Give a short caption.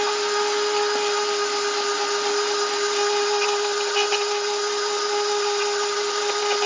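Hickory hammer handle being hand-sanded with 400-grit sandpaper: an irregular scratchy rubbing.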